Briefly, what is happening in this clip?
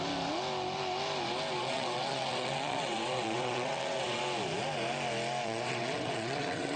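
Mini modified pulling tractors' engines running at high revs while dragging a weight-transfer sled, one tractor after the other. The first engine's pitch wavers up and down.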